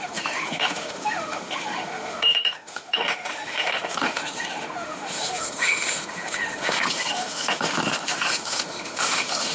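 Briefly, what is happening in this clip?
Tap water running and splashing into a stainless steel sink while a large black nonstick pot is scrubbed and rinsed. The pot clinks and knocks against the sink many times along the way.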